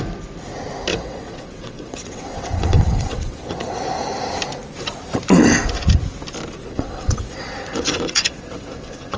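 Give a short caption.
Handling sounds of wiring a variable frequency drive's control terminal block: scattered light clicks and taps of wire ends, plastic housing and a small screwdriver at the terminal screws.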